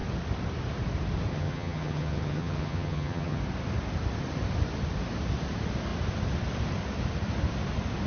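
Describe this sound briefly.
Large waterfall plunging into a rock pool: a steady, even rush of falling water.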